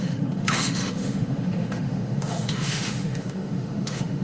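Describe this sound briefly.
Metal spoon stirring vegetables and tomato sauce in a stainless steel sauté pan, with irregular scraping swishes and sharp taps of the spoon against the pan as the mixture sizzles. A steady low hum runs underneath.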